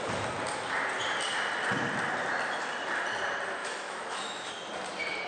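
Table tennis rally: the celluloid ball clicking off bats and the table over steady hall noise, with several brief high squeaks.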